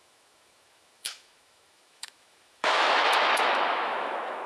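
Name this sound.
revolver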